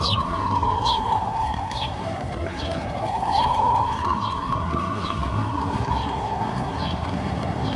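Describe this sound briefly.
An emergency vehicle's siren in a slow wail.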